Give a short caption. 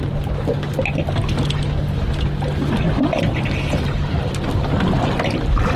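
Water sloshing and slapping against a drifting fishing boat's hull, with scattered knocks.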